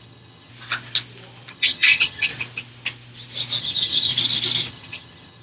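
Felt-tip highlighter rubbing across chart paper in quick back-and-forth strokes, a faint scratchy rasp lasting just over a second, after a few light clicks and taps from handling the pen.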